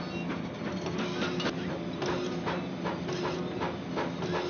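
Workshop clatter in a knife smithy: rapid, irregular clicking and knocking, several a second, over a steady low hum.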